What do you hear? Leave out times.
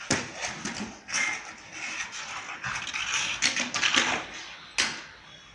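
A Labrador dragging and knocking a plastic long-handled floor wiper across concrete paving: scraping with irregular clattering knocks.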